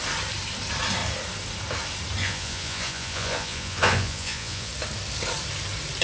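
Chopped tomatoes and onions sizzling in hot oil in a metal pot, stirred with a spoon that scrapes round the pot, with a sharp knock about halfway through.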